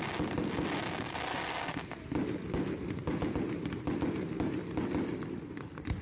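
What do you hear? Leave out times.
Aerial fireworks going off in rapid succession: a near-continuous barrage of bangs and crackles.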